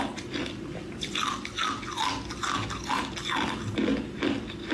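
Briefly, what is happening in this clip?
Hard clear ice, a slab of joined cubes, being bitten and crunched in the mouth.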